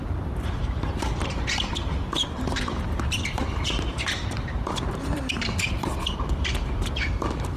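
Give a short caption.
Tennis ball struck by rackets and bouncing on the court during play, a series of sharp pops scattered throughout.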